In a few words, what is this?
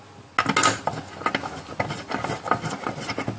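handling noise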